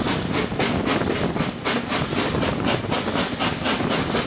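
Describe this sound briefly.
Steam-hauled passenger train under way, heard from an open carriage window: the locomotive's exhaust beats and steam over the steady clatter of the carriage wheels on the rails.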